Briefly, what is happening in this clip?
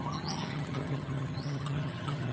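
Young chicken pecking rice grains off a concrete floor, its beak tapping in quick, irregular clicks, with a few soft chicken calls between.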